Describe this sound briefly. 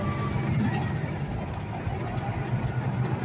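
Semi-truck's diesel engine running steadily with road noise, heard inside the cab.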